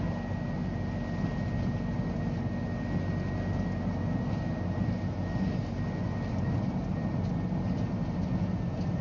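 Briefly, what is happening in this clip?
A vehicle's engine running steadily with road and tyre noise, heard from inside the cabin while driving along a road.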